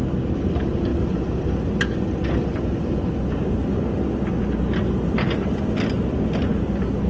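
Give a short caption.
JCB backhoe loader's diesel engine running steadily under load as the rear backhoe arm digs, with short knocks now and then from the bucket and arm working the dirt.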